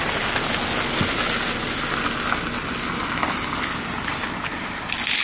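Water gushing out of a leaky wader boot and splashing onto gravel, starting suddenly near the end as a loud hiss; before it, faint rustling as the boot is worked off the foot. The boot has filled with water through a leak.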